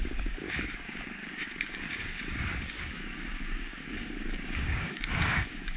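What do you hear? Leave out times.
Continuous hiss and scrape of edges sliding over packed, groomed snow, with a low wind rumble on the microphone.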